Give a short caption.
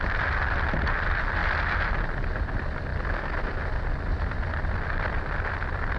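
Rushing wind from the airflow of gliding flight buffeting a camera microphone mounted on a hang glider's frame.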